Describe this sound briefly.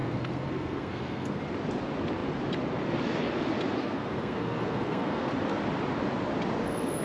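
Road traffic: a steady rush of passing cars and vans.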